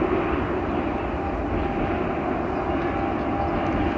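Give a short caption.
A steady, distant engine drone with a constant hum in it, over a fluttering low rumble.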